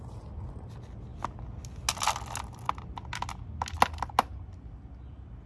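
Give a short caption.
Cat food being combined by hand.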